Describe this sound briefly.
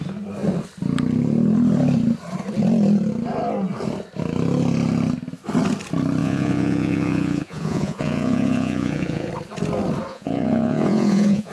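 Male lions roaring.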